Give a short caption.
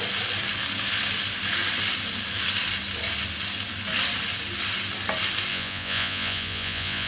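Egg fried rice sizzling in a kadai while a flat slotted spatula stirs and tosses it, scraping the pan in frequent strokes.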